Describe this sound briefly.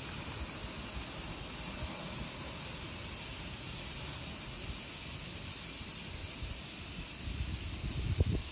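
A steady, high-pitched chorus of insects droning without pause.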